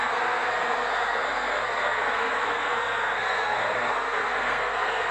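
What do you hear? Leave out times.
Large theatre audience applauding steadily, a dense even clatter of many hands.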